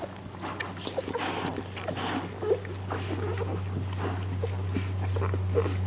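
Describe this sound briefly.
One-day-old Labrador retriever puppies nursing.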